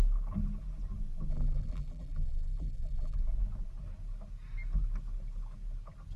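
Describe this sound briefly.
A boat on the water: a loud, uneven low rumble runs throughout under a faint steady hum, with scattered knocks.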